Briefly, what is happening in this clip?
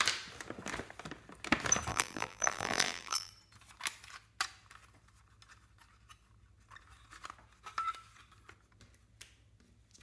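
Close-up handling of a plastic toy makeup palette.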